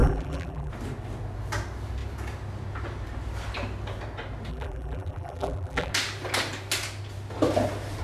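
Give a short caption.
Scraping, knocking and clicking as a DeLonghi La Specialista Prestigio espresso machine and other items are shifted about on a kitchen countertop.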